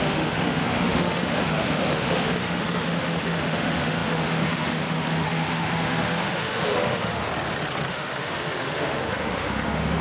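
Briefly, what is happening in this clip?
Vintage car engine idling steadily.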